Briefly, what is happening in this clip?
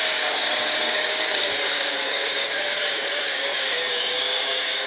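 DeWalt DWE402 4½-inch angle grinder with a standard abrasive cutoff disc cutting through mild steel plate.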